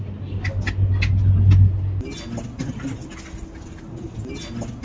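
Scattered small plastic clicks and taps from handling a squeeze bottle and its cap, over a steady low hum. About two seconds in the hum stops suddenly, and lighter scattered clicks go on over a faint steady tone.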